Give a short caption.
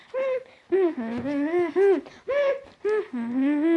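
A child's high-pitched voice singing a bouncy run of short syllables with no clear words, the pitch rising and falling from syllable to syllable.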